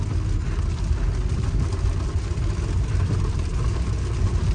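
Steady low rumble of a car on the move, heard from inside the cabin: engine and tyre noise on a rain-soaked road.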